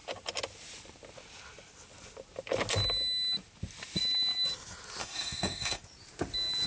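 Car warning chime beeping four times in a row, each beep about half a second long, after a clunk about three seconds in. Near the end a car door shuts with a heavy thud, the loudest sound, and the chime stops with it.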